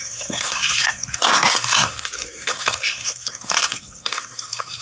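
Footsteps crunching through dry undergrowth and rubble: irregular crunches and snaps, the loudest about one and a half seconds in and again near four seconds in.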